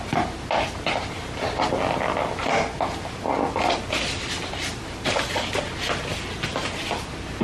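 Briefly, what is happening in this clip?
Irregular clicks, taps and knocks of toiletries and clear plastic organizer drawers being handled and set in place in an under-sink cabinet.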